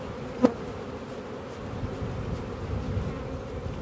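Honey bees of an open hive buzzing, a steady hum from the mass of workers on and around the frame. One brief sharp click a little over half a second in.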